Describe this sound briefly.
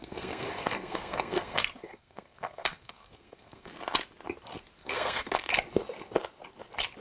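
Close-miked biting and chewing of a sauce-glazed fried chicken drumstick, with many short, irregular mouth clicks and denser bursts as the meat is bitten off and chewed.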